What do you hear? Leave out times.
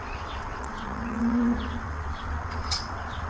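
Small birds chirping in short, scattered calls over a steady low rumble.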